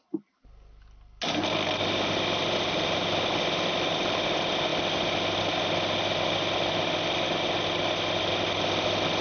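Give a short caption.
A few handling clicks.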